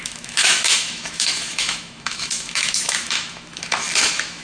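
Clear plastic lid being prised off a plastic cake tray: a run of irregular sharp crackles and clicks, loudest about half a second in and again near the end.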